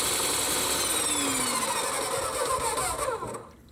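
Electric airless paint sprayer running with the gun's trigger locked open, its pump whining over the hiss of paint spraying into the bucket. The whine glides downward from about one and a half seconds in, and the machine winds down and stops about three and a half seconds in.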